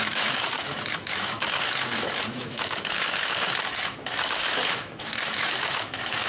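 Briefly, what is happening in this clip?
Press cameras' shutters clicking in rapid, overlapping flurries.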